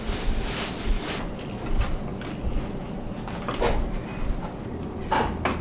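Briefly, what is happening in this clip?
Bakery work sounds.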